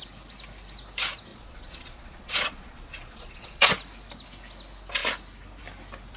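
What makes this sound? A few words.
knocking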